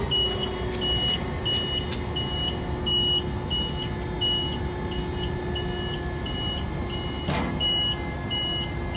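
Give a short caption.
Haulotte Star 20 vertical mast lift raising its platform: its electric hydraulic pump runs with a steady hum while the lift's motion alarm beeps rapidly and regularly.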